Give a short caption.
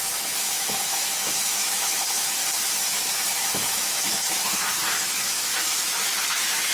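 Thin cuts of meat frying in hot oil in a pan.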